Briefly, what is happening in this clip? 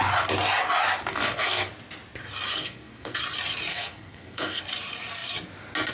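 Wire whisk scraping and swishing around a stainless steel pot of thickened milk and rice in uneven strokes, with a few sharp clicks of the whisk against the pot. The sugar just added is being stirred into the kheer.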